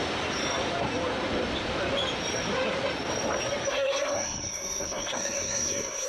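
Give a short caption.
Railway carriage wheels squealing against the rail on a tight curve, heard from the carriage window over the train's running noise.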